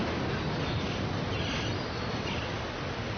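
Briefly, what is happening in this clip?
Surf breaking and washing up the beach, a steady rushing wash.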